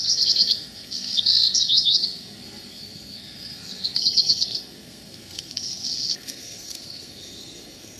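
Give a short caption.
A songbird singing.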